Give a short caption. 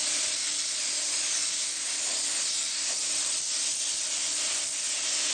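Hose-fed compressed-air paint spray gun hissing steadily as paint is sprayed onto a car body.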